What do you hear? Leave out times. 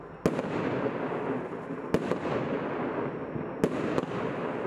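Asahi, a 30 mm, 19-shot consumer firework cake, firing.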